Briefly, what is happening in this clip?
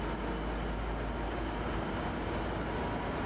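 V/Line N Class diesel locomotive running steadily: a deep engine rumble under a constant hum, with a faint high whine that slowly rises and falls.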